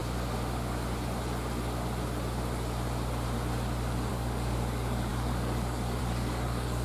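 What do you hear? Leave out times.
Steady electric hum with a low even drone and a constant hiss, unchanging throughout, as from the holding tank's pump and aeration equipment running.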